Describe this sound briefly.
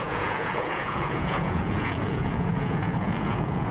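Loud, continuous jet noise from a Panavia Tornado's twin RB199 turbofan engines as it flies a display pass.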